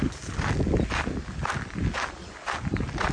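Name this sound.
footsteps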